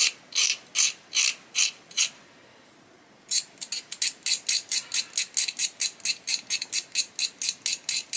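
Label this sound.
scalpel scraping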